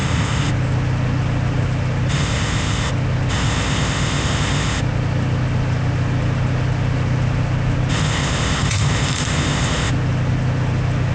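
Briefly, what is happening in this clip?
A steady low hum, broken by two sharp clicks.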